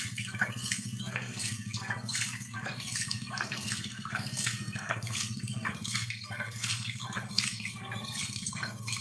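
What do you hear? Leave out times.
Homemade 4-inch PVC hydraulic ram pump (hydram) running.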